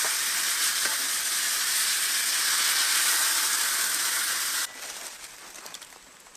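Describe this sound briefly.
Frog pieces sizzling in hot oil in a wok.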